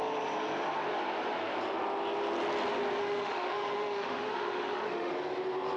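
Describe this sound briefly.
Pack of late model stock cars racing around a short oval, their V8 engines at racing speed. Several engine notes rise and fall together as the cars go down the straights and through the turns.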